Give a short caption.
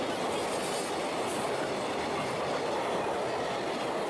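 A JR Freight EF210 electric locomotive and its long high-speed container freight train passing at speed.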